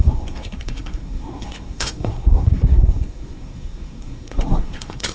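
Computer keyboard keys tapped in short scattered bursts of a few keystrokes at a time, with a dull low thump about two seconds in.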